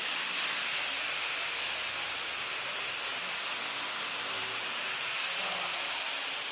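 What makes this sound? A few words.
hiss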